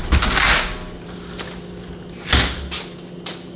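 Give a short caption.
A front door being opened and shut.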